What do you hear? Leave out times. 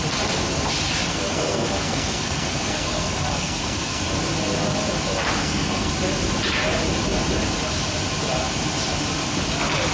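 A steady hiss of running process equipment, with a few light knocks and clicks of a plastic sample bottle and funnel being handled.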